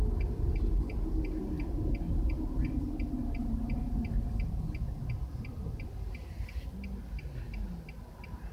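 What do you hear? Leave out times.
Car interior road and engine noise, a low rumble that dies down as the car slows to a stop at a red light. It stays quieter while the car waits.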